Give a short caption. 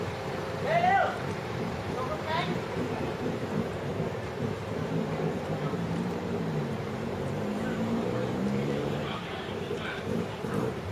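Busy outdoor night-market ambience: a steady hum of people talking and traffic.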